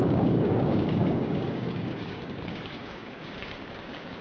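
Thunder over steady heavy rain, from a film soundtrack: a loud roll of thunder fades over about two seconds, and another rumble of thunder starts near the end.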